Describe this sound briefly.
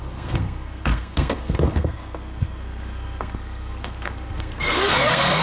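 Wooden boards knocked and shifted by hand.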